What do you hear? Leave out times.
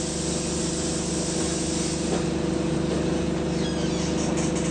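Lidingöbanan A30B tram standing with a steady electrical hum from its equipment and three spells of hissing air.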